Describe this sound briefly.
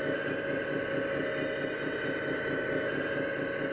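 Radio-controlled Hitachi Zaxis 330 model hydraulic excavator running steadily as it dumps a bucket of dirt: a constant whine from the hydraulic pump over a fast, even engine-like pulsing drone.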